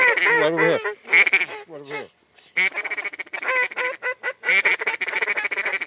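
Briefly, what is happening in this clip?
Duck quacking.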